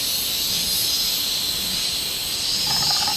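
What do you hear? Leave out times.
Robust cicadas (minmin-zemi) singing in the trees: a steady, high-pitched, pulsing drone.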